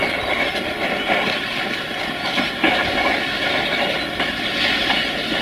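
Passenger train coaches rolling away on the rails, a steady faint rumble with a few separate sharp wheel knocks, the loudest near the end.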